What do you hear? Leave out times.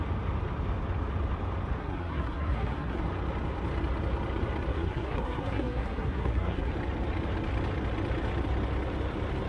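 Volvo BM farm tractor diesel engines running steadily.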